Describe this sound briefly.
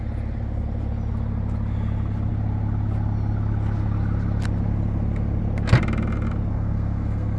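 A 2018 Mercedes-AMG C43's twin-turbo V6 idling steadily.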